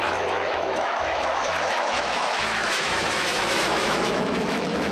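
F-16 fighter jet flying past, its jet engine giving a loud, steady rushing noise. A faint high whine falls slightly in pitch over the first couple of seconds, and the sound deepens toward the end as the jet goes by.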